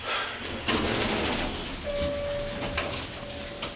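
Otis hydraulic passenger elevator's car doors sliding open on arrival. About halfway through, a steady single tone starts and holds for nearly two seconds.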